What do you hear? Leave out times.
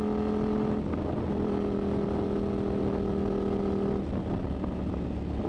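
KTM 990 Super Duke's V-twin engine running under way.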